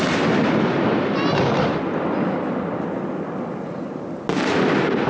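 Aerial firework shells bursting: a sharp bang at the start and another loud bang about four seconds in, each followed by a long rolling echo and rumble.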